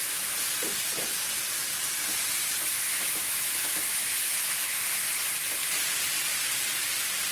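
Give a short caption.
Raw chicken pieces sizzling steadily in a hot nonstick frying pan, the hiss starting abruptly as the meat goes in.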